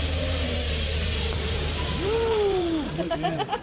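Zip line trolley pulleys rolling along the steel cable with a steady whir and wind rush. About two seconds in, a person's voice gives one long call that falls in pitch.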